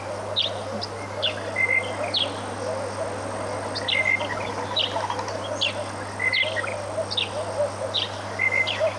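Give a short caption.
Birds calling.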